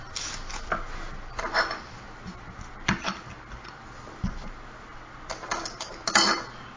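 Plastic card sleeve and rigid plastic card holder being handled: faint scattered clicks and short rustles.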